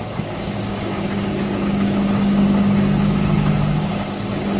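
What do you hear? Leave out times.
ATLANT 45Y82 front-loading washing machine on its final spin, set to 400 rpm: the motor hums steadily as the drum spins the laundry.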